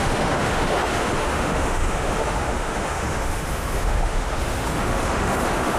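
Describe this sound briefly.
Small Gulf of Mexico waves breaking and washing up the shore in gentle surges.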